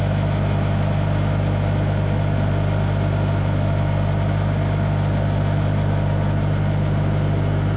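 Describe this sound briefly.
Bobcat skid steer engine idling steadily, with an even low drone.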